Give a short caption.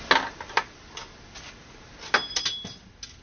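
A hard drive being handled and set into the metal chamber of a hard drive crusher.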